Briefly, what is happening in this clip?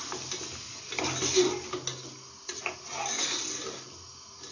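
A steel spoon stirring chicken pieces through a thick masala gravy in a metal pot on a gas burner, while the chicken and masala are frying. There are repeated wet scraping strokes over a sizzle, with a few sharp clicks of the spoon against the pot.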